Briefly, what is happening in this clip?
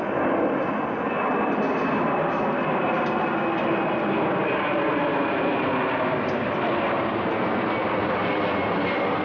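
Twin-engine jet airliner passing low overhead.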